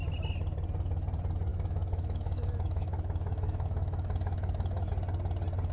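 MV Parabat-15 passenger launch's diesel engines running in a steady low, throbbing drone as the vessel passes close, with crowd voices over it.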